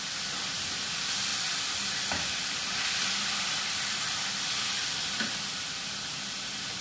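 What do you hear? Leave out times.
Strips of chicken breast frying in olive oil in a frying pan.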